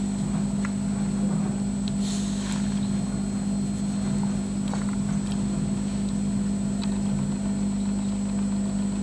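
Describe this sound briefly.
Steady, unchanging low hum of an aquarium pump, with a few faint clicks.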